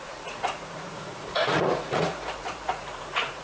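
Light clicks and taps, with one louder knock a little past one and a half seconds in: a large dog's claws and paws shifting on a low round platform.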